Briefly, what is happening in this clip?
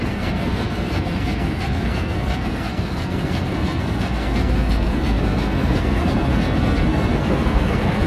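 Automatic car wash running, heard from inside the car: a steady rush of water spray and machinery noise against the body and windows.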